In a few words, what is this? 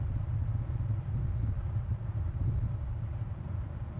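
rumble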